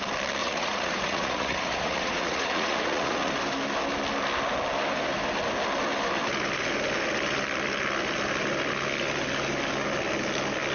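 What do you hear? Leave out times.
Light helicopter landing: its rotor beats steadily under a high turbine whine.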